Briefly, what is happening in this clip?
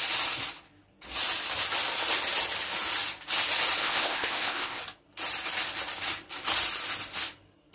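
Aluminium foil crinkling and rustling as hands press and crimp it over the rim of a baking dish, in several stretches broken by short pauses.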